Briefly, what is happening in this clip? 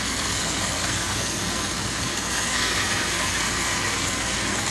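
Strips of beef steak, drained of their liquid, sizzling steadily as they fry in a stainless steel skillet while they are scooped in with a wooden spatula.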